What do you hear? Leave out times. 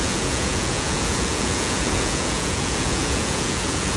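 Tall waterfall plunging into its pool, heard from close to its base: a loud, steady rush of falling water and spray.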